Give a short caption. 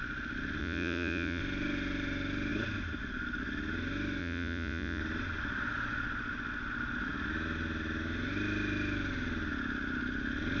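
Honda CBR1000RR's inline-four engine running on the move.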